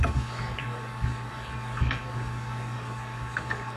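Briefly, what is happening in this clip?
Clicks and taps of a computer keyboard and mouse.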